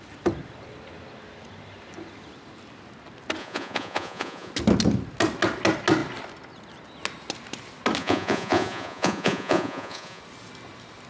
Soundscapes > Urban
A roofing crew hammering on plastic covering on the roof directly next to my windows. Various neighborhood traffic and activities can also be heard.
loud, hammer, bang, field-recording, urban